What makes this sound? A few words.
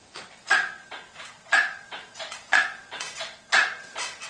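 chain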